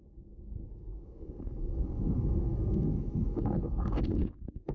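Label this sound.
underwater water noise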